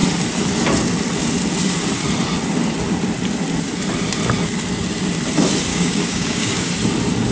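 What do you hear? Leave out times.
Octopus tentacles sizzling on the hot grates of a gas grill, over a steady low rumble, with a few light clicks as pieces are laid down.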